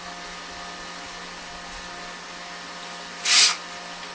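Interior running sound of a JR West 223-5000 series electric train: a steady low rumble with a constant electrical hum and several faint steady tones. About three and a half seconds in comes one short, loud burst of hiss.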